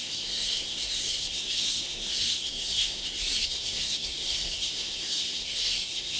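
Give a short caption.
Cicadas calling in chorus: a loud, high-pitched, shrill buzz that throbs rapidly and swells and fades in slow waves without stopping.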